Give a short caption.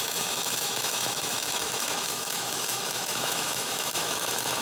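Electric welding arc crackling steadily without a break.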